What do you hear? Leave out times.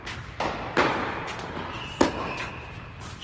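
Tennis rally on an indoor hard court.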